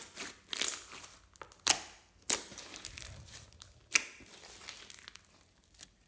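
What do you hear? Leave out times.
Hands squishing and stretching glossy bead-filled slime, making a busy run of sticky clicks, pops and crackles as trapped air bursts, with a few louder pops.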